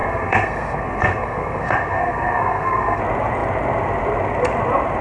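Eating sounds at a meal: three sharp clicks about two-thirds of a second apart, then a fainter one later, over a steady low background hum.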